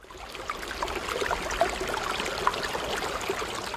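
River water running over rocks, a steady rippling rush that fades in over about the first second.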